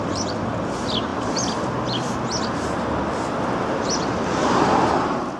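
Outdoor street ambience: a steady rush of traffic and wind noise with a small bird chirping repeatedly. The noise swells a little about four and a half seconds in, then the sound cuts off abruptly.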